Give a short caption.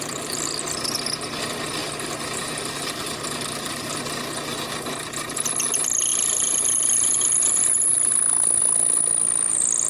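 Benchtop drill press motor running steadily while its bit bores into a wooden upright bass bridge.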